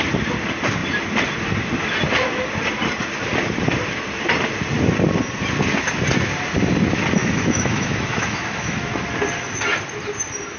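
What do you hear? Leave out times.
Passenger train running along the track, heard from an open coach window: a steady rolling rumble with wheel clatter over the rail joints, and wind rush.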